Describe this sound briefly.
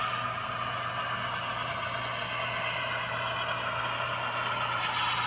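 Model BNSF Dash-9 locomotive pulling a train of double-stack container well cars on the layout track: a steady mechanical running sound that grows louder as the train comes closer.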